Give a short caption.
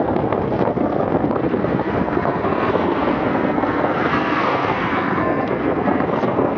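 Steady wind buffeting on a bicycle-mounted action camera's microphone, mixed with tyre and road rumble from the bike riding at about 20 km/h.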